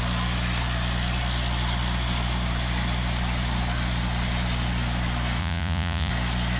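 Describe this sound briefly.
Steady low electric hum of an aquarium pump, with an even hiss over it and no change throughout.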